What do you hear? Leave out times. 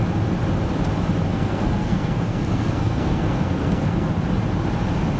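Car driving on a snow- and slush-covered road, heard from inside the cabin: a steady low rumble of engine and tyres with road hiss.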